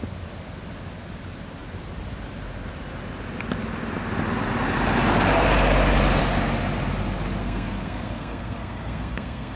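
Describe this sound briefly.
Tour bus engines labouring along a winding mountain road, with a steady low engine drone.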